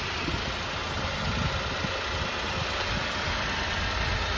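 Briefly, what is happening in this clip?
A 1996 Honda Acty mini truck's small three-cylinder engine idling steadily, a low even rumble with no revs or changes.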